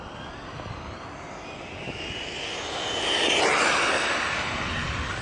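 Electric motor and drivetrain of an HSP XSTR Pro RC car running on a 3S LiPo, whining at high speed as it races toward and past. The whine climbs in pitch and loudness to its loudest about three and a half seconds in, then drops as the car goes away. A short buzz sounds near the end.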